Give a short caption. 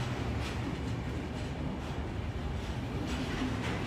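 Shatabdi Express passenger coaches rolling past close by as the train comes into the platform.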